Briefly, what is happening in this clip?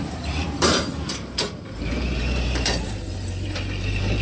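Sand truck's engine running steadily as its tipper bed is raised to dump the load, with metallic clanks and rattles.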